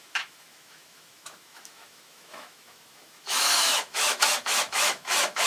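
Power drill driving a screw into pallet wood. It runs in one steady half-second burst about three and a half seconds in, then in short trigger pulses, about four a second.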